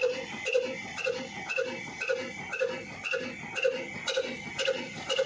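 Slow-running horizontal single-cylinder diesel engine with a heavy flywheel, ticking over at an even beat of about two exhaust pulses a second, each with a sharp mechanical click.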